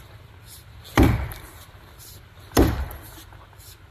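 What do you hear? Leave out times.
Axe chopping into a standing tree trunk.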